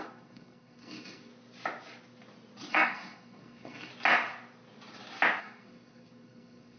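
Chef's knife slicing a red onion on a wooden cutting board: separate knife strokes knocking on the board about once a second, the loudest around the middle, then stopping near the end.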